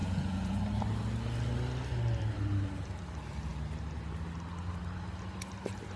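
A motor vehicle's engine hum, low and steady, with a slight downward glide in pitch about one and a half to two and a half seconds in, then fading. This fits a car passing on the road nearby.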